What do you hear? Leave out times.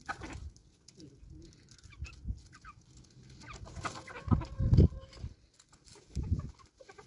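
Domestic chickens clucking quietly now and then.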